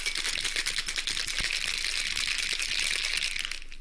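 Ice rattling fast and steadily inside a cocktail shaker as a drink is shaken.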